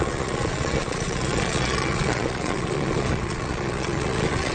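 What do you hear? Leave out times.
Motor scooter engine running at low speed while riding, with steady wind and wet-road noise.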